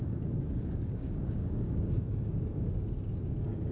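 Cabin noise inside an Airbus A330-243 rolling out on the runway after touchdown: a steady, loud low rumble from the wheels on the runway and the Rolls-Royce Trent 700 jet engines, with the spoilers deployed.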